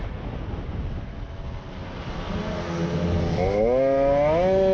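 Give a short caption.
Racing moped's two-stroke engine at full throttle, heard from on board over wind rushing past the microphone.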